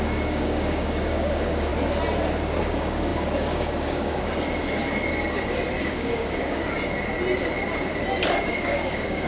Charleroi, Belgium - Charleroi station
Walking in the Charleroi train station, and after in the Tramway station. Quite the same sounds as Flavien Gillié who was at the same place a year ago.